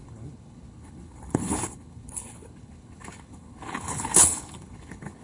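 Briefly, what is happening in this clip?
Rustling and scraping as a camouflage cloth cover is handled over a cat trap, in two short bursts.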